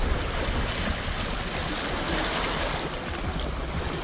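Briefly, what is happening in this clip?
Sea water washing and splashing against the boulders of a rock breakwater, a steady rushing noise.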